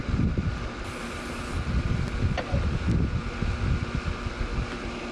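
Wind buffeting the microphone in uneven low gusts over a faint steady machine hum, with one light click near the middle. A loud steady hiss of refrigerant from the recovery hoses starts abruptly right at the end.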